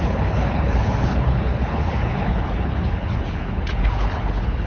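Gloved hand picking and peeling at an old vinyl decal on a vehicle's front fender, over a steady low rumble.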